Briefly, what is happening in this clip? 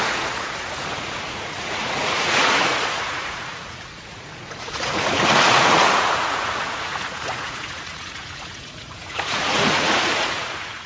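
Ocean surf.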